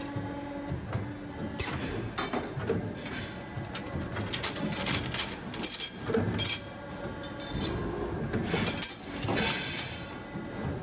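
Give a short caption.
A robot-fed CNC pipe bending machine running, with repeated metallic clanks and clinks as steel tubes are handled and bent, over a steady machine hum.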